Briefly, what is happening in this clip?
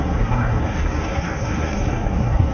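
Houston METRORail light rail train passing close by.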